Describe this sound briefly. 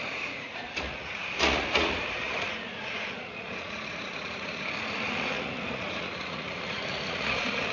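McNeilus front-loading garbage truck's diesel engine running with the hydraulics working as the forks dump and lower a commercial dumpster.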